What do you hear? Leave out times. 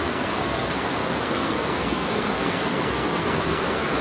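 Fast mountain creek rushing over rocks: a steady, loud, unbroken rush of water.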